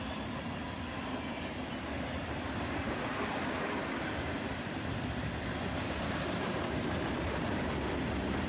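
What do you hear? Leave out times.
CN freight train passing.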